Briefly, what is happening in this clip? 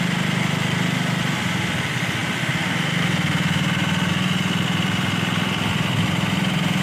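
A bus engine runs steadily, heard from inside the bus, with road noise over the drone.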